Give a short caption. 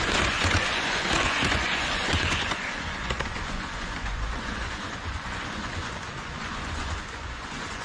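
HO scale model trains running on KATO Unitrack: a steady metallic rattle and hiss of wheels over the rails.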